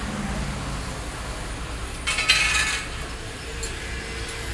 Workers and bulldozers in the street
Barcelona, Spain